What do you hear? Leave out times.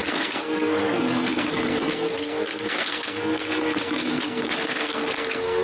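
Upright vacuum cleaners running on carpet.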